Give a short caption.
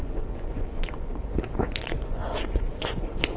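A person biting and chewing mouthfuls of mille crêpe cake, with irregular short, sharp mouth clicks throughout.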